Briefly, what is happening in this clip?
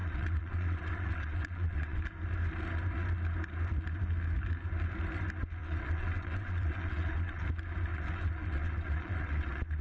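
Steady, loud low rumble of wind and road vibration picked up by a GoPro Hero 2 mounted on a moving bicycle's seat post.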